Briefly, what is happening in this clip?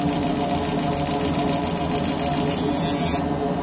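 Fiber laser engraver's galvo scanner buzzing steadily as it sweeps the beam over one shape again and again. The buzz is pitched, with a fast, even high chatter on top.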